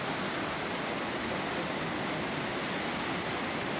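Steady rushing outdoor noise, even throughout, with no engine running.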